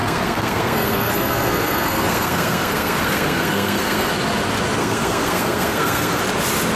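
Steady traffic noise from a busy street: a continuous rumbling wash of passing vehicles.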